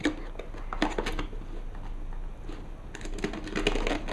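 Cardboard netbook box being handled and its lid opened: scattered light taps, scrapes and clicks of cardboard, with one sharper knock near the end.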